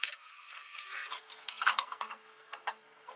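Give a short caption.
Makita GA5030 angle grinder cutting through thin steel sheet with a cut-off disc, a hissing grind in several short stretches.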